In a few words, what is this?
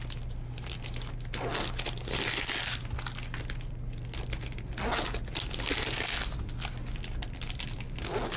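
card pack wrapper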